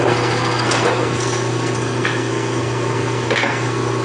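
Big lathe's spindle and chuck turned slowly with the headstock gears disengaged, to check the threading tool against the first cut groove. The lead screw and quick-change gear train are still engaged, and there are a few sharp clicks and clunks from the gears and carriage over a steady machine hum.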